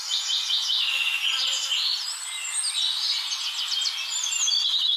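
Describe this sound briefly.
Songbird singing in three long bouts of fast, high trills and chirps, with quieter chirping in between.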